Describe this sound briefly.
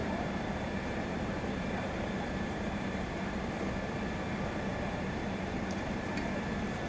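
Fire appliances running their engines and pumps: a steady mechanical drone with a constant low hum and a few fixed higher tones over it.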